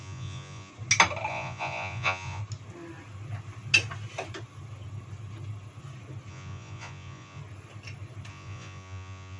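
Hot frying oil in a small pot ticking and crackling with scattered small pops. A few sharper clicks stand out about a second in and about four seconds in.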